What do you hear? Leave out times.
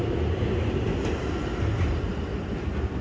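Kawasaki R160B subway train with Alstom propulsion pulling out of the station.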